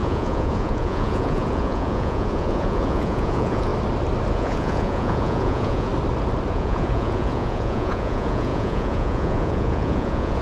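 Steady rush of a fast-flowing river running over rapids, an even wash of water noise with no distinct splashes.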